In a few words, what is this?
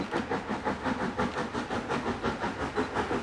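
steam locomotive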